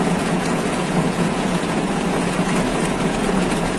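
Rain falling on a car's roof and windscreen, heard from inside the parked car as a steady, dense patter of drops.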